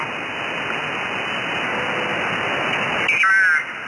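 Hiss and static from an Anan 8000DLE software-defined radio receiving the 20 m amateur band in upper sideband while it is tuned across the band. Near the end a brief, squeaky, garbled voice comes through, a sideband signal heard off-tune.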